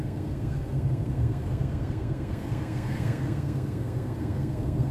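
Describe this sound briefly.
A car's engine and tyre noise heard from inside the cabin while driving: a steady low rumble.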